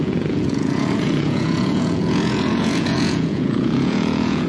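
Several superbike engines idling close by in a steady low rumble, with a brief rushing noise about two seconds in.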